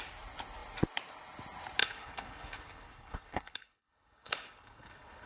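Light metallic clicks and knocks from the metal parts of a TV-4 lathe apron being handled and worked by hand: about a dozen scattered ticks, with a short silent break about three and a half seconds in.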